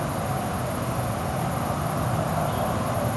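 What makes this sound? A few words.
bird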